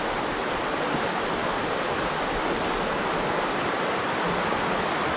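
River water rushing over shallow rocky riffles: a steady, even rush.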